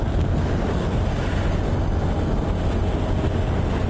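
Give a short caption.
Motor scooter riding along at speed: a steady low rumble of engine and road noise under wind rushing over the microphone.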